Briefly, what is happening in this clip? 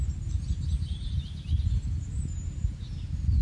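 Outdoor wind rumbling on the microphone in uneven gusts, with faint bird chirps scattered over it.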